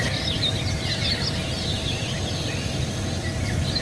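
Small birds chirping and calling in many short, quick notes over a low steady outdoor background. A louder rush of noise cuts off abruptly just after the start.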